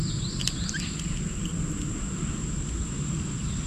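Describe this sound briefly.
Insects droning in one steady high-pitched whine.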